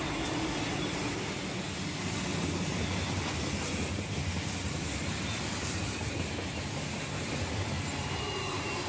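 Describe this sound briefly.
Norfolk Southern freight train passing close, led by a consist of EMD diesel locomotives whose engines are running under power. After the locomotives, a string of covered hopper cars rolls by with the clickety-clack of wheels on the rails.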